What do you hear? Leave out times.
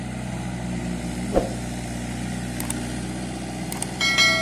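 Farm tractor diesel engine running steadily.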